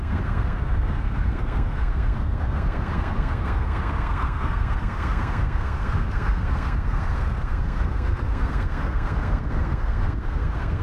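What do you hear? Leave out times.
Steady road and wind noise of a car driving.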